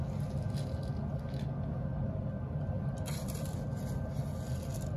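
Ariel Unstoppables scent beads being poured, a faint rattling patter that is clearest for a moment about three seconds in, over a steady low hum.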